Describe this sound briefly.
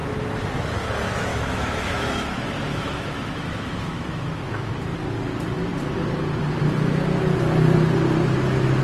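Busy road traffic.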